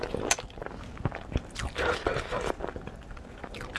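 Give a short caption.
Eating spicy chicken feet: repeated biting and chewing, with many sharp crunches and clicks.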